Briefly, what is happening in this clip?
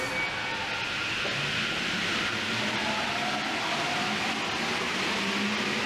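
Driverless MP 05 metro train pulling out of an underground station.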